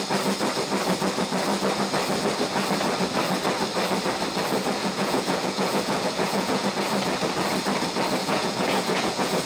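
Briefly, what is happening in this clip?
Steam train on the move, hauled by 80151, a BR Standard Class 4 tank engine: a steady mix of steam hiss and wheels running on the rails.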